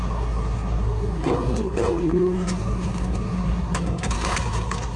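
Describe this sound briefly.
Rear-loader garbage truck engine running near idle while bulk waste is tossed into the hopper, with scattered knocks and clatters.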